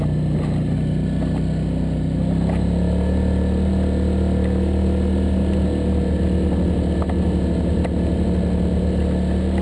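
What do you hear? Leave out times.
ATV engine running steadily while riding a trail.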